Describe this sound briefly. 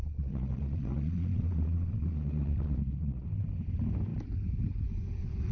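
Mountain bike rolling fast down a dirt singletrack: wind rushing over the action camera's microphone, tyre noise and rattles from the bike.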